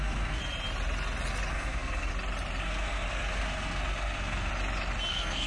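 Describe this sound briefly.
Heavy truck engines running under load on a steep dirt road, with a deep steady engine rumble.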